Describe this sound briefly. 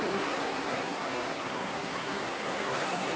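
Ocean surf breaking over and washing across a rocky shore.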